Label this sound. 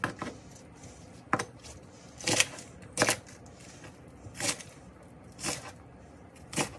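knife chopping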